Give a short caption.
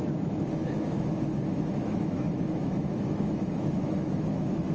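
Steady low drone of engine and airflow noise inside the cabin of a Boeing 747-400 in flight, unchanging throughout.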